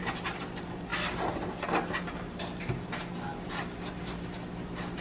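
Soft, faint pats and squishes of hands pressing and smoothing a breadcrumb-coated minced-meat cutlet flat on a wooden cutting board, over a steady low hum.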